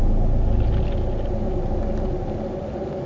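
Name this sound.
rumble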